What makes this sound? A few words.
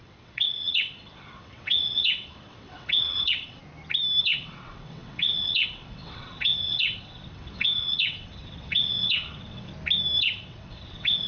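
tailorbird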